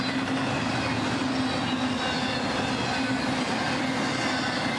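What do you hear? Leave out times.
Double-stack intermodal freight train's loaded well cars rolling past on the rails: a loud, steady rumble of wheels on track with a steady low hum under it.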